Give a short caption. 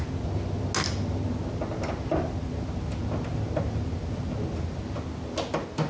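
Screwdriver backing screws out of a light aircraft's sheet-metal engine cowling: scattered light clicks and ticks at irregular intervals, over a low steady hum.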